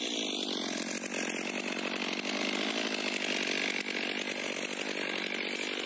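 STIHL MS 500i fuel-injected two-stroke chainsaw running steadily at high revs, not yet in the cut. It comes in suddenly at the start and holds an even pitch throughout.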